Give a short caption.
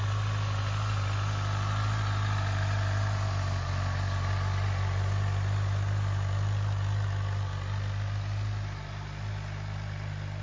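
Honda CB1000R's 998 cc inline-four engine idling steadily, with no revving.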